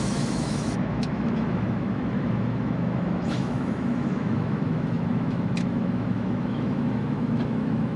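Steady low motor rumble, with a few faint thin clicks scattered through it.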